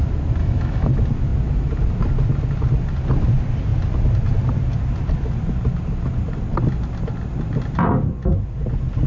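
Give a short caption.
Wind buffeting the microphone as a low, steady rumble, with scattered light clicks and knocks.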